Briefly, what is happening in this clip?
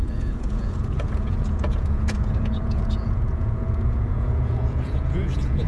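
BMW 530d's straight-six diesel engine and road noise at speed, heard inside the cabin.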